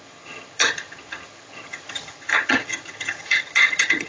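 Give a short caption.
Small workshop handling sounds as a cast-iron bracket is fitted to a pine board.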